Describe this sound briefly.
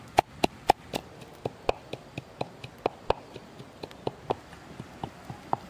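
Wooden pestle pounding red chillies in a wooden mortar.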